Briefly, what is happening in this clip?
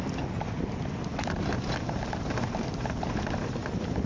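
Wind rushing over the microphone of a bicycle-mounted camera while riding, with a low rumble from the tyres on brick paving and scattered sharp clicks.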